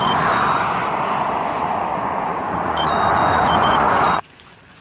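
Road traffic rushing past on a dual carriageway, a steady tyre-and-engine roar that swells twice as vehicles go by. Faint high-pitched beeping tones come twice, and the sound cuts off abruptly about four seconds in.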